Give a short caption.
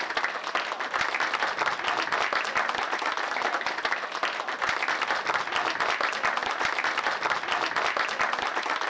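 A crowd applauding steadily.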